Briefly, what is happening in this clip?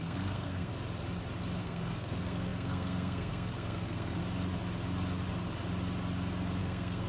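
Walk-behind lawn mower's small engine running steadily just after being started on a newly fitted carburetor.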